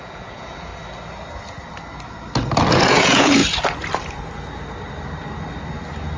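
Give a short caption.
A die-cast toy truck dropped into a swimming pool.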